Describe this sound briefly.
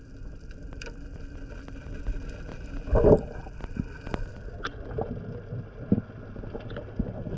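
Water heard through an underwater camera on a spearfishing dive. A low muffled rumble of moving water.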